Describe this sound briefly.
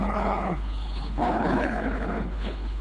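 Beagle growling in play while tugging on a small toy: four long, drawn-out pitched growls with short pauses between them.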